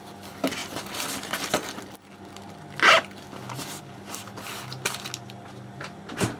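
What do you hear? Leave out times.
Scattered rustling, scraping and a few sharp knocks as a fabric backpack and other things are handled, over a faint steady hum.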